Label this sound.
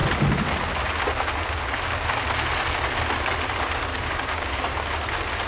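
rain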